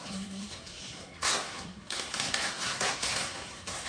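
Clear plastic packaging crinkling and rustling as the stool's steel legs are handled inside it, with light knocks of the parts. The rustling is loudest from about one and a half seconds in.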